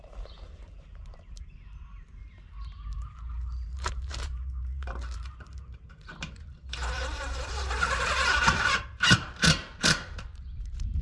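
Cordless driver spinning a roofing screw into a ribbed metal roof panel for about two seconds, with a few sharp clicks and knocks before and after. A low rumble runs underneath.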